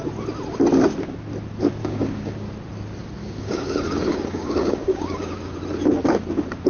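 Axial SCX10 RC rock crawler with a Pro-Line Deadbolt body scrabbling up a steep dirt bank and tumbling over, with sharp plastic knocks and clatters as the body and chassis hit the ground. There is one hard knock about half a second in and a run of knocks near the end as it rolls back down. Its electric drivetrain hums faintly and steadily underneath.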